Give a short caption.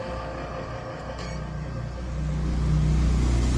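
Film audio playing from a phone's speaker.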